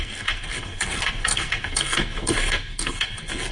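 Hand ratchet wrench clicking in quick, irregular runs of sharp clicks as the nut on the alternator's main power cable is worked loose.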